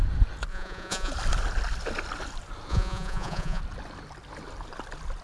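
Shallow water lapping and splashing at the sandy edge of the shore, with a few sharp splashes in the first seconds. Low rumbles of wind buffet the microphone near the start and again about three seconds in.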